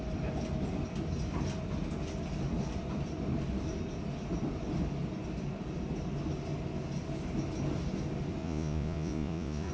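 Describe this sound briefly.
Seoul Subway Line 4 electric train running between stations, heard from inside the passenger car: a steady rumble of wheels on the track with scattered clicks over the rails and a faint steady hum.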